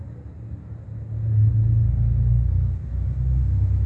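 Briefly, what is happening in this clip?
Low, uneven outdoor rumble with no clear tone, swelling and fading in irregular surges.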